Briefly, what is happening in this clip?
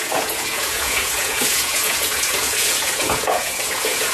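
Bucket bath: water running steadily from a tap into a plastic bucket, with dipperfuls of water poured and splashing several times.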